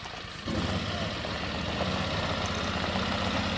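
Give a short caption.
John Deere Gator utility vehicle engines running on gravel.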